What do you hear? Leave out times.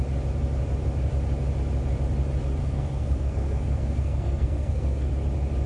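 Volvo B9TL double-decker bus heard from inside, running at speed.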